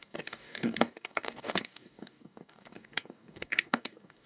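Box cutter slicing through the packing tape along a cardboard box seam: a run of irregular scratchy clicks and crackles.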